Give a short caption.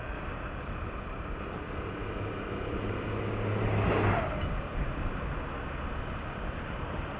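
Motorcycle engine running steadily while riding, with road and wind noise.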